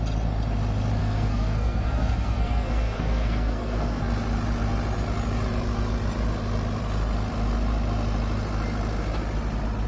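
Hitachi tracked excavator's diesel engine running steadily with a low drone while the machine digs soil.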